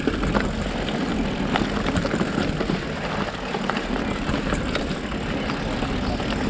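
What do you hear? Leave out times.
Tyre rolling noise and wind on the camera from a Specialized Turbo Levo e-mountain bike riding over pavement and rough concrete.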